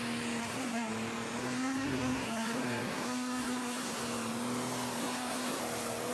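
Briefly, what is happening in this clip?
Pro Stock turbo-diesel pulling tractor running under full load down the pulling track.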